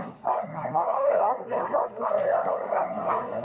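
A team of sled huskies yipping and howling together in an overlapping chorus of wavering cries while the sled is halted. This is the dogs' excitement and eagerness to run.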